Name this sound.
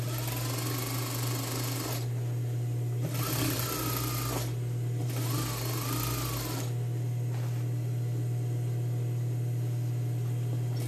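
sewing machine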